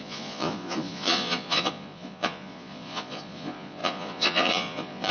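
Open-end steel wrench clinking against a nut and the metal seat clamp as the bolt under the seat is tightened: irregular sharp metallic ticks, the loudest about a second in and near the end.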